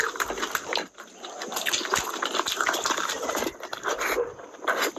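Close-miked eating sounds of rice and curry eaten by hand: wet chewing, lip smacking and slurping in a dense, irregular run of small clicks.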